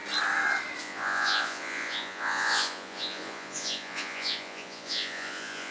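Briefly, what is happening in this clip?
Crows cawing in three short runs of two or three caws each, over a scatter of close mouth clicks and chewing from a person eating rice and curry by hand.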